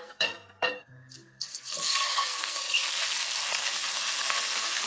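A few knocks, then from about two seconds in, marinated chicken drumsticks sizzle loudly as they fry in hot oil in a nonstick frying pan. The sizzle cuts off suddenly near the end.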